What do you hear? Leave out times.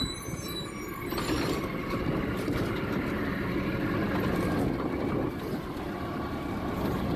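Peterbilt garbage truck's diesel engine running and growing louder as the truck approaches and pulls up close.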